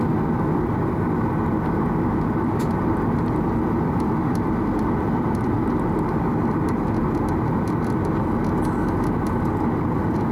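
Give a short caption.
Cabin noise of a Boeing 737-800 taxiing, its CFM56-7B turbofan engines at taxi power heard through the fuselage from a seat over the wing: a steady, even hum and rumble.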